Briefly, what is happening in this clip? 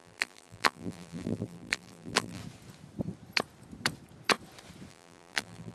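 Hatchet chopping at the lower end of a wooden stick held upright on a chopping block, sharpening it to a point.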